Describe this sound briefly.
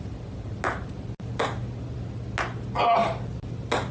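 Ping-pong balls struck with a golf club and bouncing, a string of sharp clicks at uneven intervals.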